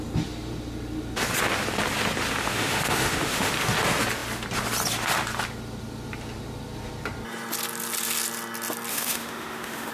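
Plastic wrapping on a crib mattress pad crinkling and rustling as it is handled, for about four seconds. A few seconds later there is softer, briefer rustling.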